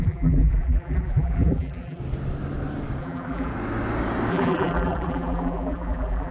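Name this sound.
car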